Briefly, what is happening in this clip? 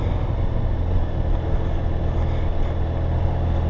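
Motorcycle engine running steadily at cruising speed, heard from on board.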